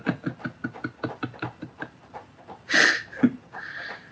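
A man laughing: a quick run of short chuckles that tails off after about two seconds, followed by a louder breathy burst about three seconds in.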